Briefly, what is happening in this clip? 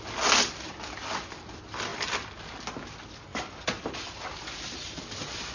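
Packaging being unwrapped by hand: plastic and paper crinkling and rustling in scattered bursts, with a few louder sharp crackles.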